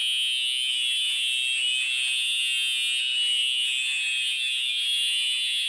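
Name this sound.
fire alarm horn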